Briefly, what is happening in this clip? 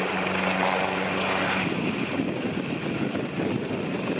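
AgustaWestland AW189 twin-turbine search-and-rescue helicopter hovering, the rapid beat of its main rotor over steady engine noise.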